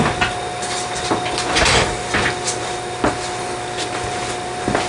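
Scattered light clicks and knocks of small tools being handled on a watchmaker's bench, with one louder knock about two seconds in, over a faint steady hum.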